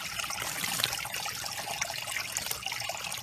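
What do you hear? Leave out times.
Small stone waterfall trickling steadily into a shallow pebble pool, with scattered brief splashes from a tufted titmouse bathing in the water.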